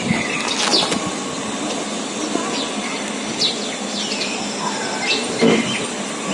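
Outdoor ambience with small birds chirping now and then, short high chirps scattered through. A few sharp knocks stand out, the loudest about five and a half seconds in.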